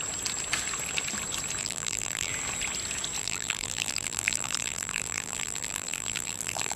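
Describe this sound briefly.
Water running from a small PVC standpipe tap and splashing into a puddle.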